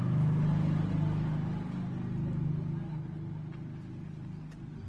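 Car engine running through an aftermarket HKS-style racing muffler, a deep, smooth bass exhaust note. It holds steady, then fades over the last couple of seconds.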